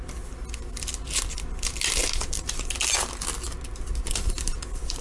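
A 2017-18 Panini Hoops basketball card pack's wrapper being torn open and crinkled by hand, with the loudest rips about two and three seconds in.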